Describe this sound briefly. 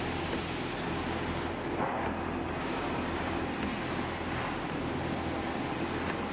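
Flatbed carton sample-making cutting machine running as its tool head travels over a sheet of thick cardboard: a steady machine noise with a low hum.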